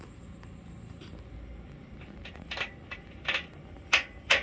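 A few short sharp clicks, about five in quick succession in the second half, the last two loudest, over a faint steady background.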